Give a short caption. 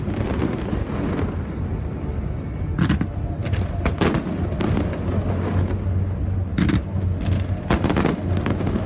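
Fireworks going off over water.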